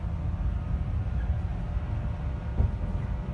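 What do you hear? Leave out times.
Electric local train running, heard from inside the passenger car as a steady low rumble.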